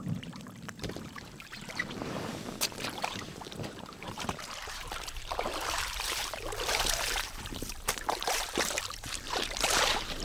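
A kayak paddle dips and knocks in the water as an inflatable kayak comes into the shallows. From about halfway on come repeated loud splashes of feet wading through shallow water.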